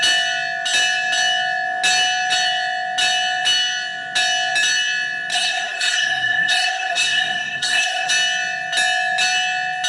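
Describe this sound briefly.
Temple bell struck rapidly and without pause, each stroke renewing a steady metallic ring.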